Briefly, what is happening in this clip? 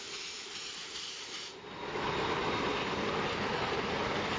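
Shay geared steam locomotive hissing steam as it pulls a passenger train past.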